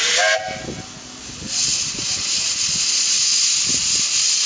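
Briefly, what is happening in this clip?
Narrow-gauge steam locomotive.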